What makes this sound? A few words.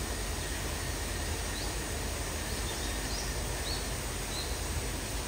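outdoor ambience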